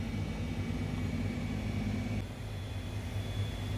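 Steady machinery drone of running air-conditioning outdoor units, a low hum with faint high whines over it; part of the hum drops away about two and a half seconds in.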